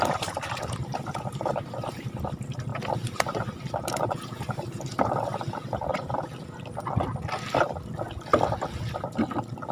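Lake water splashing and trickling in irregular bursts as a fine-mesh fishing net is hauled up out of the water over the side of a small wooden boat, with a louder splash at the very start.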